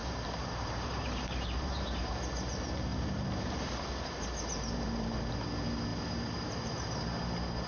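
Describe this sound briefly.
Distant low rumble of the 15-inch gauge steam locomotive 'Fox' working slowly towards the listener, with small birds singing short high descending trills several times.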